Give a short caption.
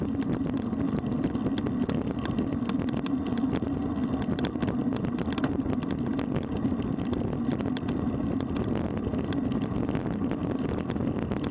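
Steady wind and road noise from a road bike riding along at speed, with many small ticks and rattles through it.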